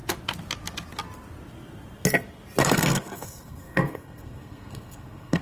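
Hard plastic parts of a Total TVCH14111 cordless vacuum's dust cup and filter clicking and knocking against each other and the table as they are handled. Scattered light clicks come throughout, with a louder cluster of knocks about two and a half seconds in and another sharp knock a second later.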